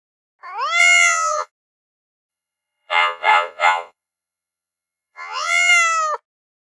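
Domestic cat meowing twice, each a drawn-out meow about a second long that rises and then holds. Between the meows come three short, quick calls.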